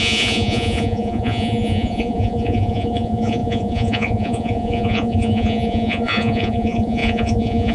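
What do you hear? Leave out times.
A steady electrical hum, a low tone with higher overtones, runs under the eating. A short falling vocal sound opens it.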